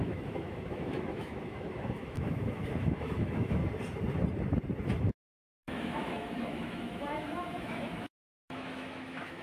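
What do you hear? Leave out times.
Passenger train running, heard from a coach: wheels clattering over the rails under a constant rushing noise. The sound is broken by a few abrupt cuts, and the short last clips are steadier, with a few held tones.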